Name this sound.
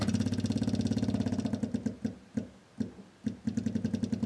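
fuel pump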